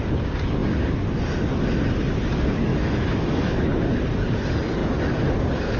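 Wind buffeting the microphone over breaking surf, with a faint regular whirr or click about twice a second from a fishing reel being cranked to bring in a hooked fish on a bent surf rod.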